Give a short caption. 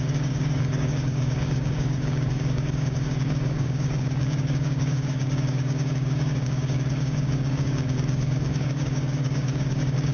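Yuneec Typhoon Q500 4K quadcopter's motors and propellers running with a steady hum over a hiss.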